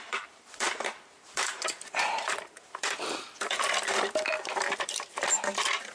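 Hammer blows on a metal rudder bracket fixed to a wooden rudder blade, a series of sharp separate knocks, followed about three and a half seconds in by a denser metallic clatter and scraping as the bracket is wrenched loose from the blade.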